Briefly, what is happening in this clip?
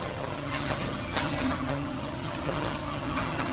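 CCC garbage truck with a 30-yard Pak-Mor rear-loading body running with a steady hum, with many knocks and bangs as trash carts are tipped into the hopper.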